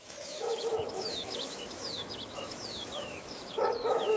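Birds chirping: quick high calls that slide downward, several a second, over a lower murmur that swells briefly near the end. The sound fades in at the start.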